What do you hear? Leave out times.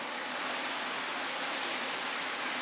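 Plaza fountain's rows of small vertical jets and a tall central jet falling back into a shallow pool: steady splashing of water.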